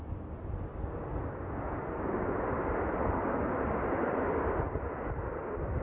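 Jet aircraft passing, the rush of its engines swelling about one and a half seconds in, loudest a few seconds later, then easing slightly.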